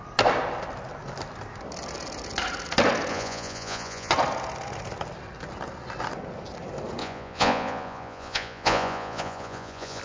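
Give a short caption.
Skateboard wheels rolling over stone paving, broken by repeated sharp cracks and slaps of the board popping and landing.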